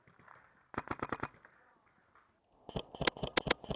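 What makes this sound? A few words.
paintball marker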